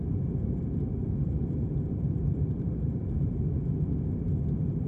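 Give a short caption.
Steady cabin roar inside an Airbus A320-232 climbing after takeoff: its IAE V2500 turbofan engines and the airflow make a deep, even rumble.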